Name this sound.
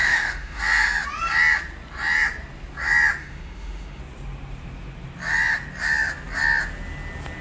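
crow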